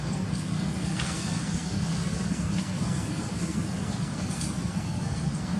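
A steady low mechanical drone, like an engine running, with faint high ticking in a quick regular rhythm of about four a second.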